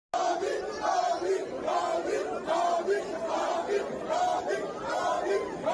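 A large crowd shouting and chanting together with raised voices, in a repeating rising-and-falling pattern. It starts abruptly after a split second of silence near the start.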